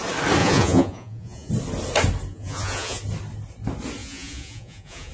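Cardboard shipping box and foam padding sheet being shifted and slid by hand: a run of scraping and rustling in several bursts, with a few sharper knocks.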